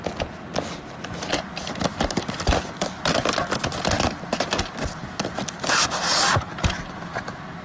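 Handling noise from a plastic VHS case and cassette: scattered clicks and knocks of plastic, the sharpest about four seconds in, with a brief sliding, rubbing noise about six seconds in as the tape comes out of its case.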